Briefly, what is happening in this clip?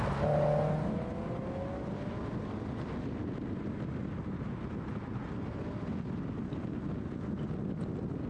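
Scion FR-S flat-four sports car driving steadily along a winding road, engine and tyre noise under a constant rush of wind on the microphone.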